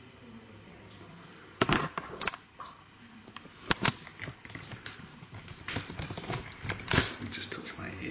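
Handling noise from a handheld camera being moved and turned around: irregular sharp clicks, knocks and rustles close to the microphone, in clusters about two seconds in, at four seconds, and again between six and seven seconds.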